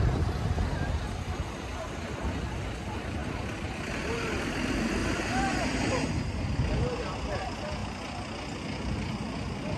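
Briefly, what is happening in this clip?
City street traffic.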